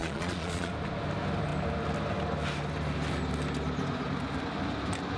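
A steady, loud motor-vehicle engine drone with a low hum, from traffic at the roadside; the lowest part of the hum fades about four seconds in, and there are a couple of faint clicks.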